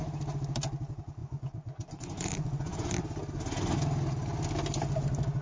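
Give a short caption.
Golf cart engine running with a fast, steady throb as the cart drives along, with several short clunks and rattles from the cart.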